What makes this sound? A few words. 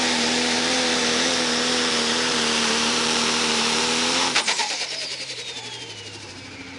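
tractor engine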